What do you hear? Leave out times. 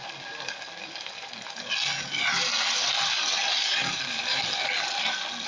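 A pot of beans in sauce sizzling on the heat as it is stirred.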